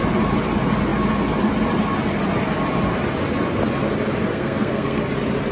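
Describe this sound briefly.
Automatic glue-lamination napkin tissue production line running.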